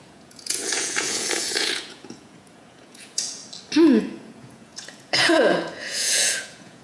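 Close-miked mouth sounds of eating saucy boiled crawfish: several noisy slurps and sucks, and two short squeaky sounds that fall in pitch, the second one, past the middle, the loudest.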